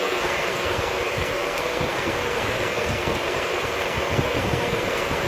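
Steady hiss of room background noise, like a fan, with faint irregular rustling as a comb is pulled through kinky hair.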